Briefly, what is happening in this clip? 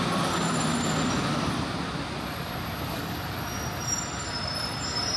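City-centre road traffic, with a bus driving past close by.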